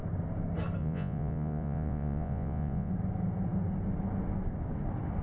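Intercity bus on the move, heard from inside the cabin: a steady low engine drone mixed with road noise. Two short clicks come about a second in.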